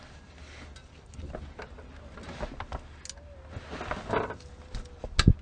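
Light metallic clicks and knocks of a 15 mm combination spanner being fitted to the oil-sump drain plug, with rustle from gloved hands; the sharpest clicks come about five seconds in.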